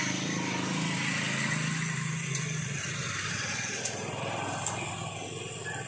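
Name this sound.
motorcycle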